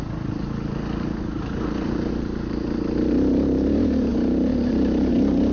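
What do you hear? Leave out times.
KTM EXC enduro motorcycle engine running under load, its pitch rising and falling as the throttle is worked through the bends.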